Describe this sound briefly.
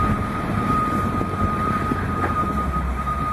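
Wheel loader's diesel engine running steadily.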